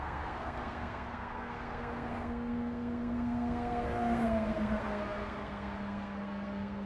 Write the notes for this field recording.
A dense trafic on the local highway, called N25.